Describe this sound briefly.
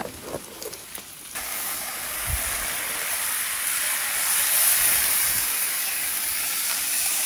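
Bacon sizzling on a 17-inch Blackstone flat-top griddle.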